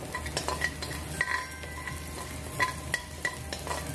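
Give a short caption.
Chopped garlic sizzling as it sautés in rendered bacon fat in a stainless steel frying pan, going golden brown. A metal spoon stirs it, clicking and scraping against the pan many times with brief metallic rings.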